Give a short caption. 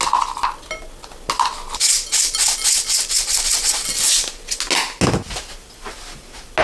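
Plastic-gloved hands tossing red-seasoned cabbage in a glass mixing bowl: a continuous wet crinkling and rustling of the gloves. After a quiet pause come scattered clinks and light knocks of dishes and a plastic container being handled.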